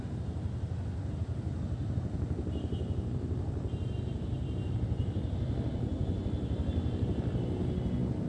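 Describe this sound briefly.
Road traffic at a busy city intersection: a steady mix of car and motorcycle engines passing.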